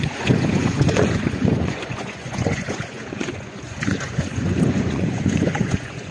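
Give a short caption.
Wind buffeting the microphone over river water sloshing around a bamboo coracle as it is paddled.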